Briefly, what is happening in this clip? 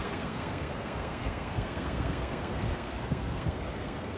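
Ocean surf breaking and washing up the shore in a steady wash of noise, with wind rumbling on the microphone.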